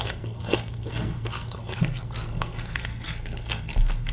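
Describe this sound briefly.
Crisp, hollow fried pani puri shells being bitten and chewed close to the microphone.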